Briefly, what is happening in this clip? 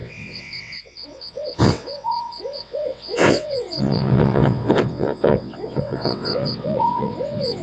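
Night-time chorus of wild animals: a fast, evenly pulsed high insect trill that stops and starts, longer buzzing insect calls, and many short, low, rising-and-falling animal calls. A few sharp knocks and clatter come from a cup and bottle being handled close by.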